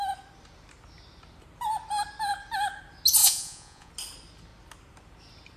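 Short, clear, high-pitched animal calls: two at the start and four more in quick succession about one and a half seconds in, each bending in pitch at its end. A brief sharp rustle or click about three seconds in.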